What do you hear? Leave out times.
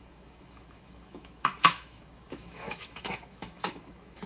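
Hands handling plastic parts and cables on a tabletop: irregular clicks, taps and knocks as a power adapter is connected and its mains plug is pushed into a power strip.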